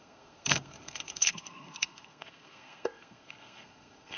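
Car keys jangling and clicking at the ignition switch just after the engine is shut off. The sounds come as a string of short sharp clicks, the loudest about two-thirds of a second in and a cluster around a second and a half.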